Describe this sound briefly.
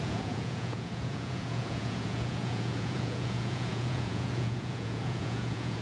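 Inflatable bounce house's air blower running, a steady low hum under a constant rushing of air, with faint distant children's voices.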